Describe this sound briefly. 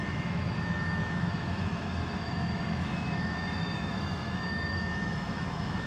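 Steady engine noise inside an aircraft cabin in flight: a low drone with a thin, steady high whine running through it.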